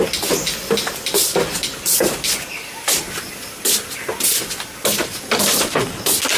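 Footsteps on wooden stairs and a bamboo-slat porch floor: irregular knocks about twice a second as two people climb up and walk across.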